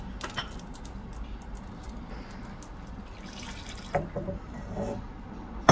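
Chicken stock poured from a jug into a pan of butter-and-flour roux and stirred in with a wire whisk, with faint liquid dripping and trickling: stock being added little by little to make a white sauce. A single sharp clink near the end.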